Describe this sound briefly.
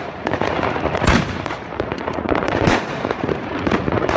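New Year's Eve fireworks.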